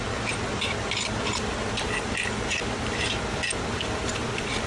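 A string of light, irregular metallic clicks and taps: a socket and extension being handled and fitted onto the main cap bolts of an LS engine block.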